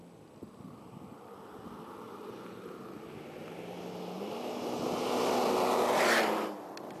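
Toyota Tacoma pickup driving fast along a cinder-gravel road toward the listener and past. Engine and tyre-on-gravel noise build steadily, with the engine note stepping up about four and a half seconds in. The sound peaks as the truck passes about six seconds in, then drops away quickly.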